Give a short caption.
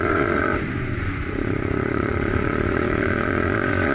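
Stomp pit bike's 125cc Lifan single-cylinder four-stroke engine pulling hard under riding load, its note climbing in pitch as it revs.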